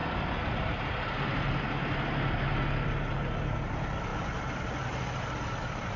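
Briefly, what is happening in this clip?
Semi-truck diesel engine idling: a steady low rumble and hum that holds at an even level throughout.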